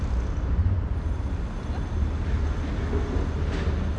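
Outdoor ambience: a steady, loud low rumble with an even hiss above it.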